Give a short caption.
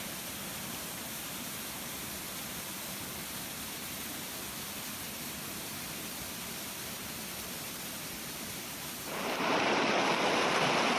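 Mountain stream waterfall rushing steadily.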